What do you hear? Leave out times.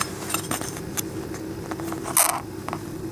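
Fiddly handling of small rubber grommets being pressed into the holes of a thin aluminium bracket: faint scattered clicks and rustles.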